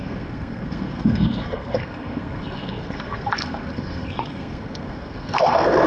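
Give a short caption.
Canoe paddle strokes.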